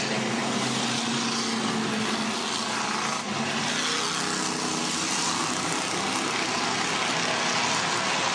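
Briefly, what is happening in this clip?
A pack of hobby-class stock cars racing on a paved oval, many engines running together in a dense, steady drone, with their pitch rising and falling as the cars pass through the turns.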